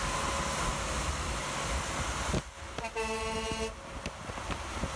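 Steady highway road and wind noise, then about three seconds in a short blast of under a second from a Kenworth W900's dual Grover 2001 air horns, a steady chord-like horn tone that cuts off cleanly.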